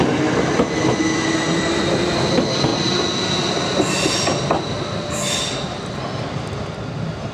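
Electric multiple unit pulling out of the platform and running away along the track: a steady electric whine under clicks from the wheels, with two short high wheel squeals about three and a half and five seconds in, growing fainter as the train recedes.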